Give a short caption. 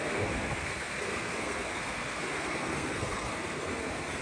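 Ocean surf washing onto the beach, with wind buffeting the microphone.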